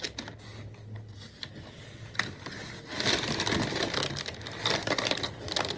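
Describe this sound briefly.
Shoebox tissue paper crinkling and rustling in irregular bursts as it is folded back and a sneaker is lifted out.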